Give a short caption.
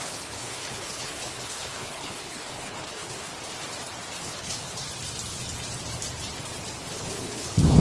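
Steady rain falling on broad leaves, an even hiss with drips.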